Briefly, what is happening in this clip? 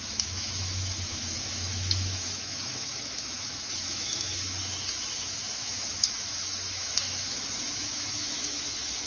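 Drumstick flower pakoras deep-frying in hot mustard oil: a steady sizzle with scattered pops and crackles.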